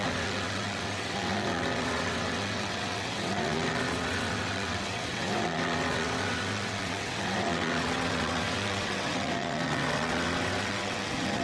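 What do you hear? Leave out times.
Electric jet water pump running rough.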